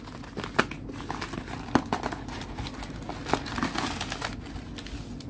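Corrugated cardboard mailer rustling and crinkling as hands prise it open and reach inside, with three sharp clicks along the way.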